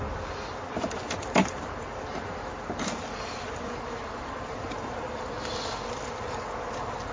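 Honey bees buzzing faintly around an opened hive, a steady low hum. A single sharp click a little under one and a half seconds in and a few lighter ticks come from the frames being worked loose and lifted out.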